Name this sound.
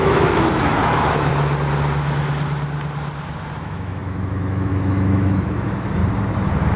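truck engine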